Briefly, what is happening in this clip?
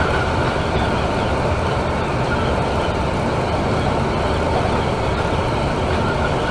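Temsa Maraton coach cruising on a motorway, heard from inside the passenger cabin: a steady, unchanging wash of road and engine noise with a faint whine.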